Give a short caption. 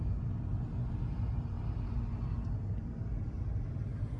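A car driving, heard from inside the cabin: a steady low rumble of engine and road noise.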